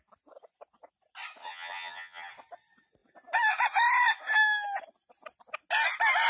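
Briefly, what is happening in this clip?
Gamefowl roosters crowing, four crows one after another with short gaps between.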